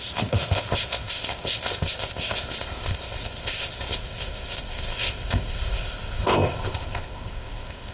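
A screwdriver turning out a Torx screw from the plastic rear housing of a Bosch GWS 1400 angle grinder, heard as a run of small, irregular clicks and ticks of tool and plastic handling. One sharper knock comes about six and a half seconds in.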